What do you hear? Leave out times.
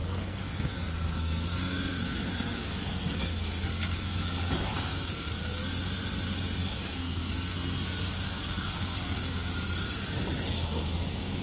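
Excavator diesel engine running steadily at a constant speed.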